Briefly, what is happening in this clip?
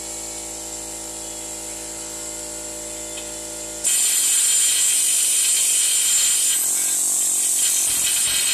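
Pneumatic air chisel (air hammer) hammering continuously on a seized chain adjuster bolt in a motorcycle swing arm, a loud rapid metallic rattle.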